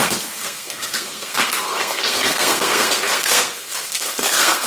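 A white plastic mailing bag rustling and crinkling in irregular bursts as it is pulled open by hand, with the loudest crinkles about three and a half and four and a half seconds in.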